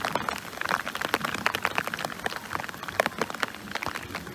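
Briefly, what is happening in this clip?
Rain falling, with many irregular drop taps close to the microphone over a light hiss.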